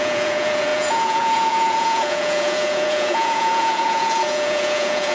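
Level-crossing warning alarm sounding a two-tone signal, a higher and a lower tone alternating, each held about a second, over the steady rumble of passenger coaches rolling past on the rails.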